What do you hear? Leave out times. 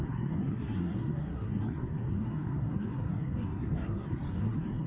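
Steady low-pitched cabin noise of a jet airliner on its approach to land, with the engines and airflow heard from a window seat inside the cabin.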